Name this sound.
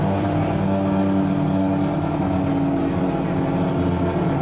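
race car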